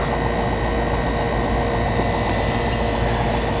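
Steady fizzing hiss with a low hum as a nine-plate stainless-steel HHO electrolysis cell runs, bubbling gas up through the water in its jar.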